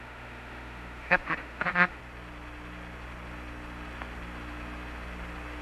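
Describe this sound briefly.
Hiss and hum of the Apollo 11 air-to-ground radio channel, with a low tone pulsing on and off.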